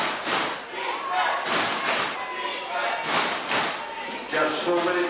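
Voices in a rhythmic chant with heavy thumps, two hits at a time about every second and a half.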